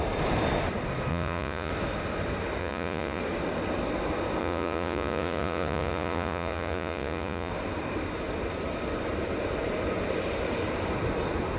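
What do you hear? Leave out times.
Jet engines. First the Airbus KC2 Voyager's twin turbofans on its landing roll, a loud, even rush.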